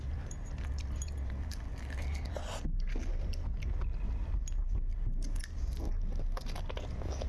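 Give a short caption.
Raw red shrimp being pulled apart and peeled by hand close to the microphone: a run of irregular crisp shell cracks and wet clicks, with chewing, over a steady low hum.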